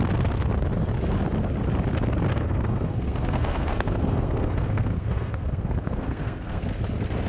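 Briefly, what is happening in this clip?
Kawasaki Versys 650's parallel-twin engine running under way, heavily buffeted by wind on the microphone.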